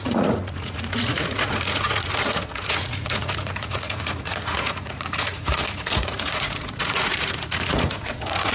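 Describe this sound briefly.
A metallic anti-static bag crinkling and crackling as hands handle it.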